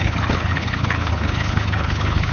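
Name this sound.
tractor engine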